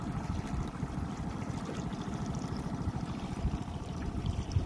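Boat's outboard motor running steadily under way over choppy lake water, with water rushing past the hull and wind buffeting the microphone.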